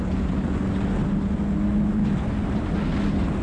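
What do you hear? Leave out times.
Race car engine heard from inside the cabin under hard driving, its pitch climbing and dropping repeatedly with gear changes and lifts for corners, over steady tyre and dirt noise from the loose track surface, with scattered clattering knocks from the underside.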